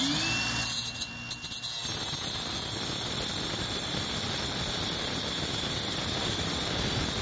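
Cordless Kobalt angle grinder with a Lenox cut-off wheel spinning up with a rising whine just after the start and running free for about two seconds, then biting into metal and cutting steadily with a continuous grinding hiss.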